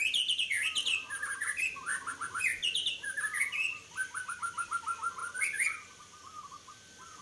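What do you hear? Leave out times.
Many caged zebra doves (perkutut) singing at once: a steady run of short, staccato cooing notes.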